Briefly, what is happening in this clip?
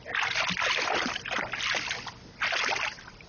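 Water splashing as a dog wades through shallow water, in irregular bursts.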